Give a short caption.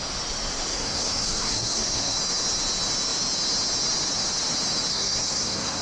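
Insects calling in the grassland.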